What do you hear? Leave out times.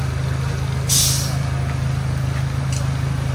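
Steady low hum of an idling engine, unchanging throughout.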